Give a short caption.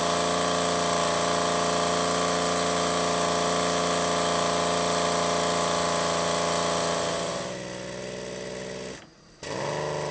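Miniature brass three-cylinder steam engine running fast with a steady mechanical whirr.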